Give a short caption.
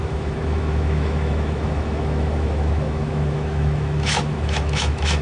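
Cordless drill boring a hole through a sailboat's fiberglass transom.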